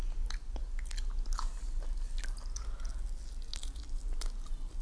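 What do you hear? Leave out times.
Close-up chewing and biting into a chicken wing, picked up by a clip-on microphone: many short, irregular mouth clicks and smacks over a steady low hum.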